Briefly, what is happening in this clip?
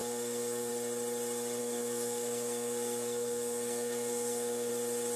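Steady electrical hum, several fixed tones that do not change in pitch.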